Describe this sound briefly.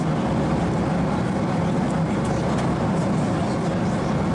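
Steady cabin noise of an Airbus A340-300 in cruise: an even, unbroken low roar of airflow and engines.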